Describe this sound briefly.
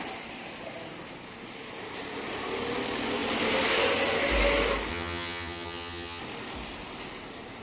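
Motor vehicle passing close by on a street.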